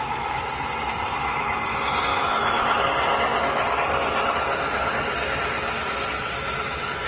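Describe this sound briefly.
HO scale model trains running on the layout's track.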